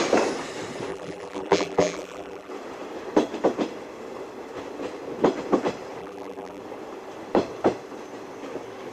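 Wheels of a 50-series passenger coach clicking over rail joints, a pair of clicks about every two seconds over a steady running rumble that slowly gets quieter. A faint wheel squeal sets in near the end.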